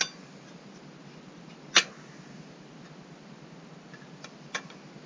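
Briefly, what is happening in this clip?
Three sharp metallic clicks as metal exhaust end-cap parts are knocked together while being fitted by hand.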